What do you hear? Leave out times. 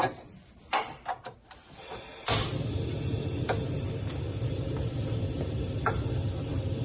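Clay casserole pan scraping and knocking on the wire pot grate of a Marvelous II portable cassette gas stove as it is set in place.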